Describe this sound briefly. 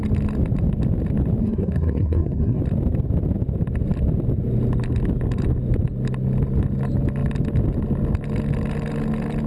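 Subaru Impreza WRX STI's turbocharged EJ25 flat-four engine pulling hard at track speed, heard from inside the cabin under loud wind and road noise. The engine note holds steady.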